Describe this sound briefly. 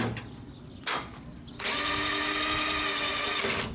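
Milwaukee cordless impact driver unfastening bolts: three short bursts.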